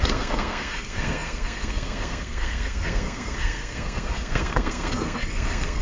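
Norco mountain bike riding fast down a dirt trail: wind buffeting the action-camera microphone under a constant rattle and clatter of the bike and knocks from the tyres over dirt and rocks.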